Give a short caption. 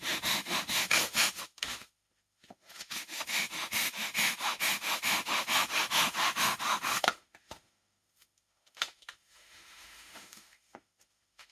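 Hand saw cutting through green bamboo poles.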